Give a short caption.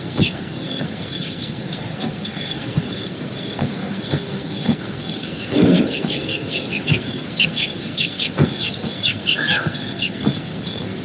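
Outdoor nature ambience: birds chirping in many short high calls over a steady, pulsing high-pitched trill.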